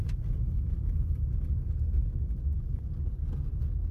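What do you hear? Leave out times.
Car interior road noise while driving over a rough, unpaved gravel road: a steady low rumble of tyres and suspension, with a few faint ticks scattered through it.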